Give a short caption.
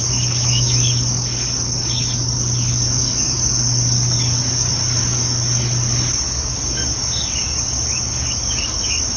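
Steady, high-pitched drone of insects calling without a break.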